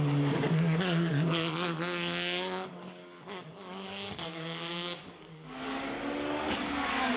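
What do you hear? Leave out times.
Hill-climb race car engines at hard throttle, revving up and dropping in pitch over and over as the drivers shift gears through the bends. Several cars follow one another with sudden breaks between them.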